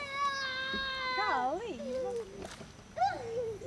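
A young child's wordless voice holding one long high note, then sliding up and down in pitch, with a second short wavering stretch near the end.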